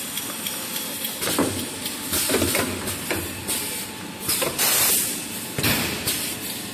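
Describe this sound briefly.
Kitchen towel paper converting machine running: steady machine noise with irregular clacks and knocks, and short, loud bursts of air hiss from its pneumatic cylinders.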